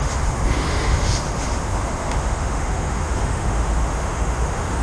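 Steady low outdoor background rumble with no distinct event, and a few faint light rustles about a half to one and a half seconds in.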